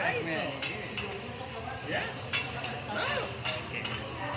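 Fried rice sizzling on a hot steel flat-top griddle while a chef's metal spatulas stir and chop through it, scraping and clicking against the griddle surface again and again.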